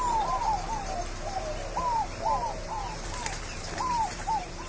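Bird calls: a steady series of short arching notes, two or three a second, over a steady low hum.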